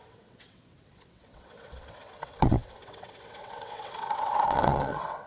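A sharp knock about two and a half seconds in, then an RC car's small electric motor whirring, building up and staying loud toward the end.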